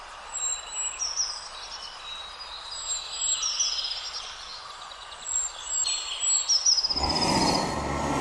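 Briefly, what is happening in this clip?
Birds chirping and calling against an outdoor background.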